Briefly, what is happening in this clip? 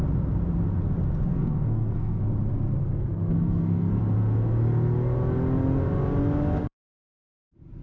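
Toyota GR Yaris's turbocharged 1.6-litre three-cylinder engine heard from inside the cabin, running steadily under road and tyre noise on the freshly dyno-tuned car. The engine note rises several times as the car accelerates.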